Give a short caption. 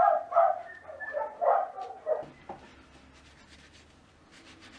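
Mountain bike parts such as brake arms and a derailleur being scrubbed with a small brush and a rag in a tub of soapy water: scratchy brushing and rubbing.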